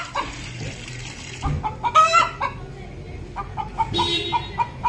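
Chickens clucking in runs of short repeated notes, broken by louder, drawn-out calls at the start, about two seconds in and again about four seconds in.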